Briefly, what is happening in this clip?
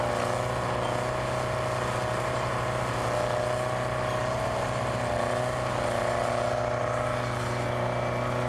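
Detroit Diesel 4-71 two-stroke diesel of a Bucyrus Erie 20-H excavator running steadily under work while it digs and loads sand. Its pitch wavers briefly a few times.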